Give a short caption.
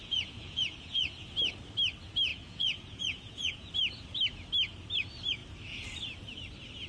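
A large flock of young chicks peeping in a dense, steady chorus.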